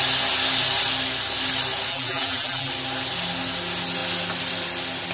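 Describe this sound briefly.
Tamarind water sizzling in hot sesame oil with sautéed green chillies in a kadai, stirred with a steel ladle.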